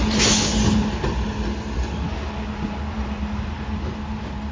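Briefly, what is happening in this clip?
GE Dash 9 diesel locomotives of a freight train rolling past and moving away, a steady engine hum over wheel-on-rail rumble that slowly fades.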